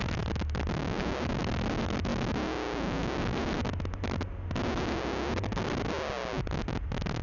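Heavily overloaded in-car audio of a Mitsubishi Lancer Evolution VI's turbocharged 2.0-litre four-cylinder running while the car moves at low speed, clipped into a harsh, steady roar of noise, with a brief dip about halfway through.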